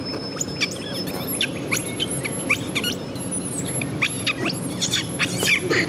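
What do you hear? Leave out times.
Newborn monkey crying.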